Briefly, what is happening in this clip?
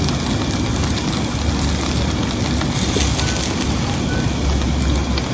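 Paneer tikka skewers sizzling and crackling softly over glowing charcoal in a barbecue grill: a steady hiss with a few faint ticks.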